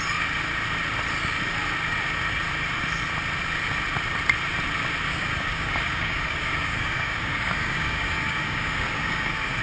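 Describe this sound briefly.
Honda scooter engine running steadily as it rides along, under wind rush on the camera microphone and street traffic noise.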